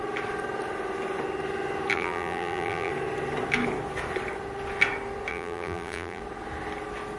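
A steady machine hum with several even tones held throughout, with a few faint sharp clicks about two, three and a half and four and a half seconds in.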